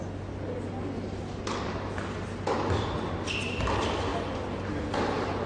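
Tennis ball being hit back and forth in a rally on an indoor hard court: sharp racquet strikes and bounces about a second apart, each echoing through the hall, starting a little under two seconds in. A short high squeak comes about three and a half seconds in.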